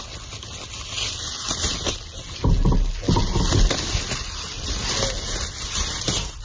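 Crinkling and rustling handling noise close to the microphone, with a few soft thumps about two to three and a half seconds in.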